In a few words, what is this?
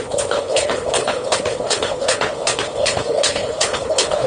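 skipping rope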